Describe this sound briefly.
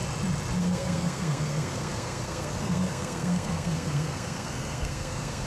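2008 Jeep Commander's engine idling with the hood open, a steady low rumble.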